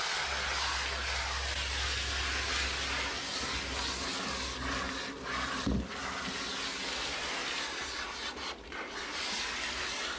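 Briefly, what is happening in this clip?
Water hissing steadily from a hand-held hose spray nozzle onto a large dog's soapy coat and the tiled shower floor.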